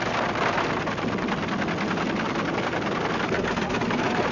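Wind buffeting the microphone of a camera held out of a moving car's window, mixed with road noise: a steady, crackling rush.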